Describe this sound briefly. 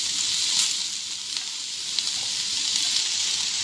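Chopped onions sizzling in hot sunflower oil in a black wok.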